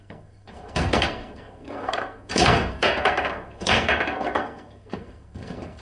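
Table football play: irregular sharp knocks and clacks of the ball being struck by the plastic figures and of the rods being jerked, the loudest two about a second apart near the middle.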